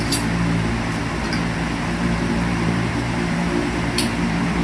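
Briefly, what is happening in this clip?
A metal spoon and fork clink and scrape against a ceramic plate a few times.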